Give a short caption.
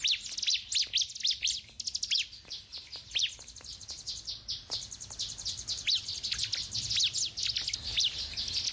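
Bar-winged prinia (ciblek) singing: a rapid, continuous high chatter of chirps.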